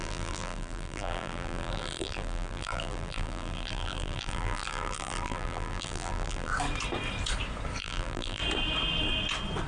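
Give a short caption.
Close-up eating sounds: wet chewing and lip-smacking of watery soaked rice and fried hilsa fish, with many sharp mouth clicks. Fingers squish and mix the wet rice in the bowl between mouthfuls.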